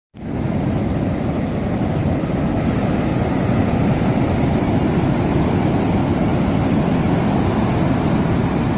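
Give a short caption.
Ocean surf breaking and washing up a sandy beach, mixed with wind buffeting the microphone.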